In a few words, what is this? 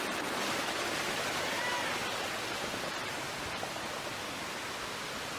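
stream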